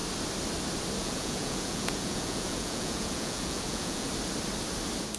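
Pink noise test signal playing steadily, used to measure a Shure Beta 58's frequency response on a real-time analyzer; it stops shortly before the end. A single click about two seconds in.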